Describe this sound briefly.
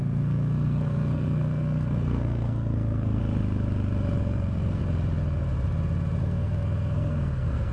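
Buell Lightning Long XB12SS's air-cooled V-twin engine pulling away and accelerating.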